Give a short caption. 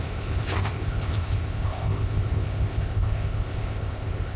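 Steady low rumble under a hiss of outdoor background noise.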